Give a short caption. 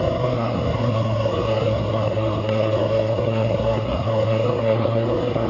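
Harley-Davidson Fat Boy Lo's V-twin engine running under way, heard from the rider's seat.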